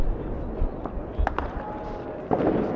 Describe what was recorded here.
The bridge was filled with people who gathered together to start their firework to greet the new year 2013. To protect the recording device 'H1' from wind and very loud explosions i had to wrap it in felt. So, sound my be damped a little (more).